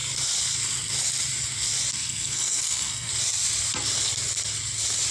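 Rustling in dry grass and stubble, in uneven swells, over a steady high insect drone; a single sharp click comes about three and a half seconds in.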